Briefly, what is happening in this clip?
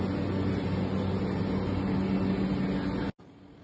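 Steady station-platform din with a low electric drone beside a standing Delhi–Meerut RRTS electric train.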